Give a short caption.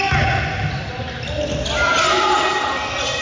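Basketball being dribbled and bounced on a hardwood gym floor during play, amid voices talking and calling out in a large gymnasium.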